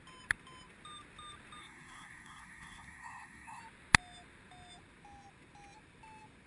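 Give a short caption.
A paragliding variometer beeping in quick short pulses, its pitch stepping up and down with the climb rate: the glider is climbing in lift.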